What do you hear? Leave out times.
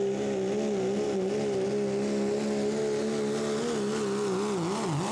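Dodge Ram pickup's Cummins straight-six diesel at full throttle pulling a weight-transfer sled, loud and steady.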